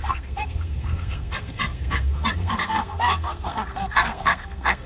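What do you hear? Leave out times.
A flock of domestic ducks and geese calling.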